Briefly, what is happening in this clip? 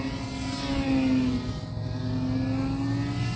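Electric motor and propeller of an E-flite Night Radian 2.0 m RC motor glider buzzing in flight.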